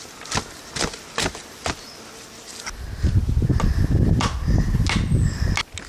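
A run of sharp knocks, about two a second, then a low rumble with a few more knocks about a second apart.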